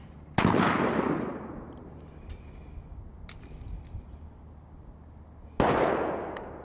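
Two gunshots about five seconds apart, each a sharp crack with a tail that dies away over about a second. The first is a Thompson Contender single-shot pistol firing a .410 shell at a clay target.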